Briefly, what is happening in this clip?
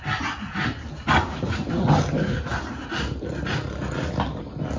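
French Bulldogs making dog noises.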